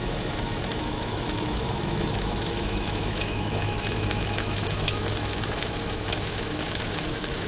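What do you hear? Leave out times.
Bacon and a fried egg sizzling in a frying pan.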